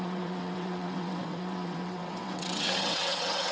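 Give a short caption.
Benchtop drill press running steadily as a Forstner bit bores a recess into a plywood block.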